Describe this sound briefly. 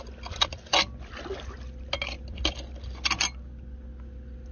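Someone moving through shallow seawater and among stones and shells while foraging on a tidal flat.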